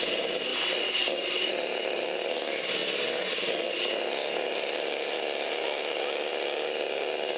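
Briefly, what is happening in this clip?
Electric hand mixer running steadily at speed, its beaters mixing cookie dough in a plastic bowl, with a thin high whine over the motor and scattered knocks of the beaters against the bowl.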